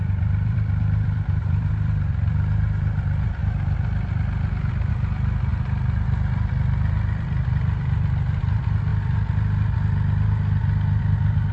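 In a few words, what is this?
motorcycle engine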